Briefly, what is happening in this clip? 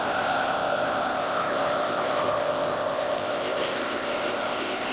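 Engine idling steadily with a constant whining hum over it, the power for a hydraulic cable winch.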